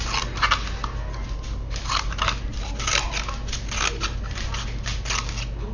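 Scissors snipping notches into a cardboard tube: a string of short, sharp, irregular snips, about two or three a second.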